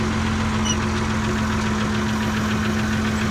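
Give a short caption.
Renault tractor's diesel engine running steadily, heard from inside the cab.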